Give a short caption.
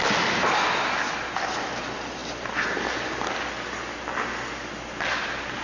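Ice-hockey skate blades scraping and carving the ice in repeated hissing swells as a goaltender pushes and shuffles across his crease.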